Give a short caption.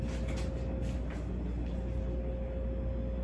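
Fasco Parlour Fan ceiling fan running at full speed: a steady swish of moving air over a low hum, with a faint steady whine. No bearing or bushing noise is heard.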